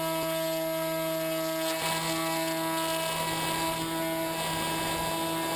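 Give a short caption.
RC flying wing's motor and propeller running at a steady high-pitched whine at full throttle, heard from on board.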